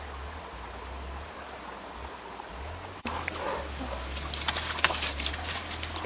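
Small wood fire of twigs and split sticks crackling, with many sharp pops and snaps from about three and a half seconds in over a steady hiss. Before that, a thin steady high whine sits over the hiss and stops suddenly.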